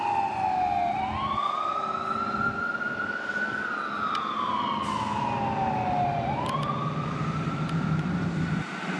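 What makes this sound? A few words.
siren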